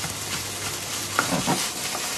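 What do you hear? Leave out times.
Food sizzling in a frying pan as it is stirred.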